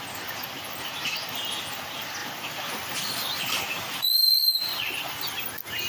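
Steady wind and road noise from a moving motorcycle riding behind a truck in traffic. About three and a half seconds in, a short high-pitched ring cuts through for about half a second.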